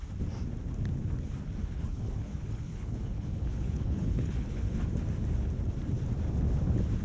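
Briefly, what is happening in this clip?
Wind buffeting the camera microphone as a cross-country skier glides downhill on a snowy trail.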